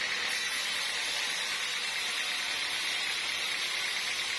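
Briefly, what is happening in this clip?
Band sawmill blade cutting lengthwise through a teak beam: a steady sawing noise with a strong high-pitched edge, even in level throughout.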